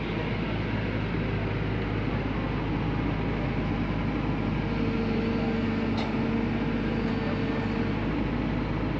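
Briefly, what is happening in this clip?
Kobelco crawler excavator's diesel engine running steadily under load as the machine tracks up a ramp onto a flatbed truck, with track and machinery noise.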